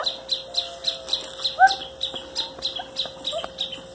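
A bite of ripe watermelon being chewed close to the microphone: quick, regular wet crunching that fades toward the end. A few short bird chirps sound around the middle.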